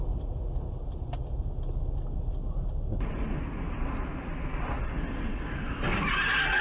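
Car tyres screeching with a loud wavering squeal for about a second and a half near the end, over the steady hum of a car driving, as a vehicle swerves ahead of a dashcam car.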